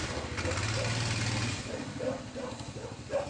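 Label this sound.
minibike engine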